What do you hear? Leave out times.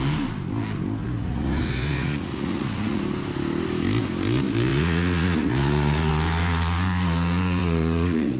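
Diesel 4x4 engine revving up and down again and again as it pulls through mud on street tyres.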